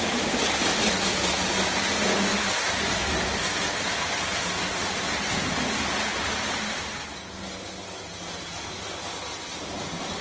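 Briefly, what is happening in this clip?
Prewar Lionel O gauge electric locomotive and tinplate freight cars running on three-rail track, a steady rumble and clatter of wheels and motor.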